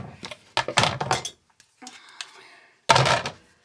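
Kitchen clatter of dishes and household items being handled and set down while tidying, a series of knocks and clinks with the loudest thunk about three seconds in.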